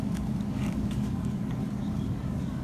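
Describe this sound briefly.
Steady low hum of a grocery store's open refrigerated display cases, with faint shoppers' voices in the background and a few light clicks.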